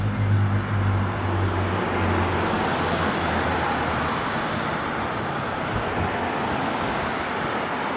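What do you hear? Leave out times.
Cars driving past on a road over steady traffic noise.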